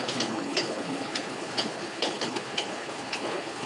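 A pen stylus clicking and tapping lightly against its writing surface as a word is handwritten: about a dozen faint, irregularly spaced ticks.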